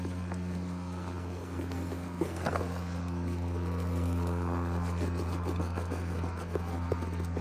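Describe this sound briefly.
Axial SCX6 1/6-scale RC rock crawler's motor and drivetrain with a steady low hum as it crawls, with scattered clicks, knocks and scrapes of the tyres and chassis on rock.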